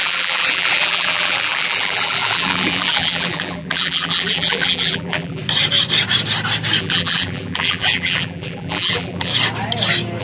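Angle grinder disc grinding a steel knife blade, a loud steady hiss that stops about two seconds in. Then a hand file rasps along the blade's edge in quick, repeated back-and-forth strokes, sharpening the edge.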